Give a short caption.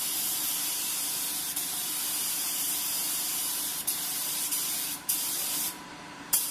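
Compressed air hissing from a DeVilbiss GTi Pro spray gun as 2-pack blue paint is sprayed, in long trigger pulls broken by short pauses.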